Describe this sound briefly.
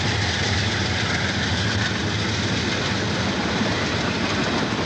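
A Conrail diesel freight train passing close at speed.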